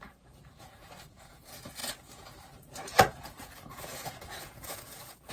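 A cardboard bobblehead box being handled and opened: faint scrapes and rustles, with one sharp knock about three seconds in.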